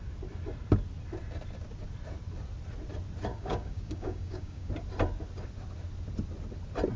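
Scattered light knocks, taps and scraping as bare hands handle and rub against metal parts around a transmission under an SUV. The sharpest knock comes about half a second in, with a cluster of smaller ones in the middle and another knock near the end, over a steady low rumble.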